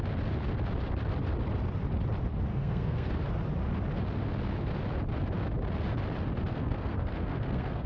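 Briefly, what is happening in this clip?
Heavy wind buffeting the microphone of a camera on a moving vehicle: a steady, dense rumble that is strongest in the low end and does not let up.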